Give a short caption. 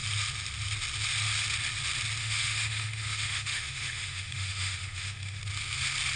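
Pickup truck on a Sno Trex track system driving through snow: a steady low rumble of engine and tracks with wind buffeting the microphone.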